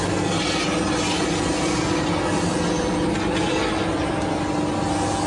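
Automatic 425-CNC tube-cutting machine running with a steady hum while its feed carriage pushes a bundle of square steel tubes toward the saw. A few faint clicks come about half a second in and again around three and a half seconds in.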